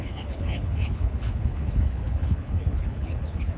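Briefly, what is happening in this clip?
Distant shouts and calls of soccer players across the pitch, short and scattered, over a steady low rumble.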